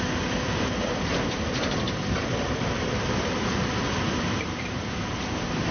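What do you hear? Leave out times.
Coal train's gondola cars rolling past on the rails: a steady, continuous rumble and clatter of steel wheels on track, with a few faint steady tones over it.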